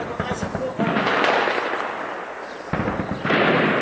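Explosions from shelling mixed with gunfire: sudden blasts at the start, about a second in and near three seconds, each trailing off into a rumble, with a rapid crackle of shots in the first second.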